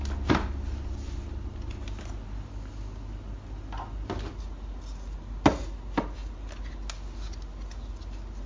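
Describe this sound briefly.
Household tidying noises in a small room: scattered light knocks and taps of objects being handled and set down.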